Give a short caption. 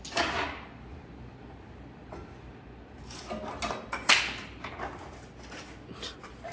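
Workshop handling noises: irregular knocks, clatters and short scrapes of materials being moved and set down.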